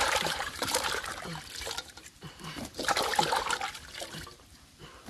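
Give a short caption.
Hands washing peeled papaya pieces in a metal pot of water.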